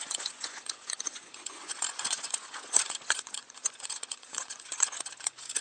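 Bent metal wire clip of a military holster clicking and rattling against the holster's hard shell as the hood is taken off: a run of small, irregular clicks.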